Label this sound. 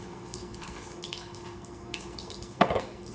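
room tone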